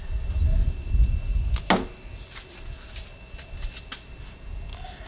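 Low rumble for the first second or so, then a sharp clack about two seconds in and a few light clicks and taps: handling noises of plates and cooking gear.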